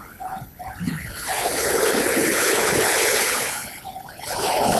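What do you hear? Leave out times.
Ocean surf breaking and washing up the beach, swelling and fading in three surges.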